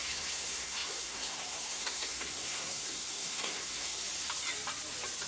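Pad thai noodles sizzling steadily on a large shallow metal pan, with two metal spatulas scraping and clinking against the pan at irregular moments as they toss the noodles.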